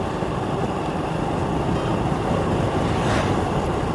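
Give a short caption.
Steady engine and road noise from a vehicle travelling along a paved road, with a few brief faint clicks.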